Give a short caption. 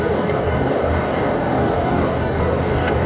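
Diesel freight locomotives idling at a standstill with their engines running loud and steady.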